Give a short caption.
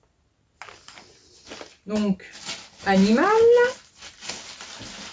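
Plastic bags around cross-stitch kits crinkling and rustling in short bursts as they are picked up, handled and dropped into a plastic storage box, between stretches of a woman's voice.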